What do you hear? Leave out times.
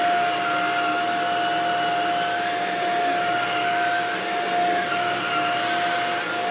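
Shark Rocket DuoClean stick vacuum running steadily with a constant whine while its floor head is pushed back and forth over a shag rug.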